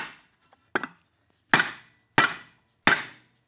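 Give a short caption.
A metal strip being hammered over a round bar held in a bench vise to bend it.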